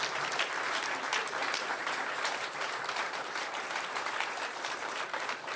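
Audience applauding, a dense patter of many hands clapping that slowly eases off toward the end.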